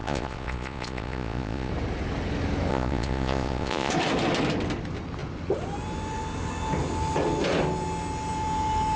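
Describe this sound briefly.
A box truck's aluminum tuckaway liftgate being worked.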